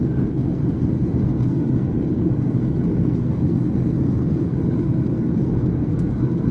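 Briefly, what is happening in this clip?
Steady cabin drone of a Boeing 737-800 on approach, heard from a window seat inside the cabin: the CFM56 engines and the airflow over the fuselage make an even, low rumble that does not change.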